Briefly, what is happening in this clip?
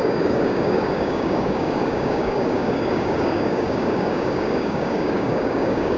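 Steady rushing of a swollen, fast-running river in flood.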